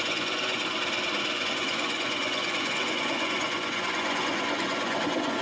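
Drill press running with a Forstner bit boring steadily through a wooden board, cutting it into a stream of chips.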